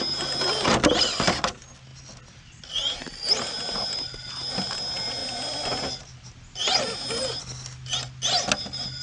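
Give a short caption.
Element Enduro GSpeed RC rock crawler's electric motor and Stealth X transmission whining in stop-start bursts, the pitch rising and falling with the throttle, with knocks and scrapes as the tires and chassis work over rock.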